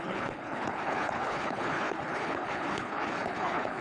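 Large crowd applauding, a steady wash of clapping, with one nearby pair of hands clapping sharply and evenly, about two or three claps a second.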